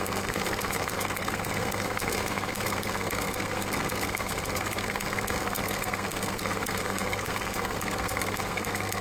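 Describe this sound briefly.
Film projector running.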